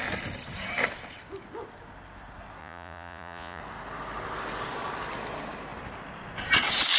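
Arrma Senton RC truck, running a Hobbywing 4000kv brushless motor, driving over loose gravel: its tyres crunch through the stones, with sharp knocks about a second in. A loud harsh burst comes near the end.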